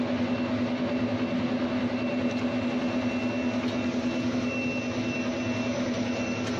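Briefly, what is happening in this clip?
Screw oil expeller running steadily while pressing sunflower seeds: a constant machine hum with one strong low tone over an even noise.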